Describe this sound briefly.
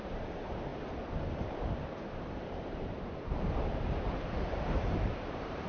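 Sea surf washing onto a beach, a steady rushing hiss.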